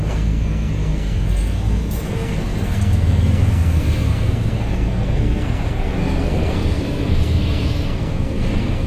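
Volvo Caio Procity city bus on the move, heard from inside: a steady low rumble of engine and road, with a faint whine wavering above it partway through.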